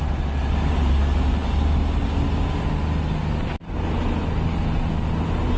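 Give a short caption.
Bus engine and road noise heard from inside the moving bus: a steady low drone.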